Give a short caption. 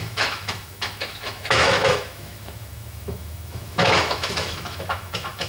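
Knocks and clatters.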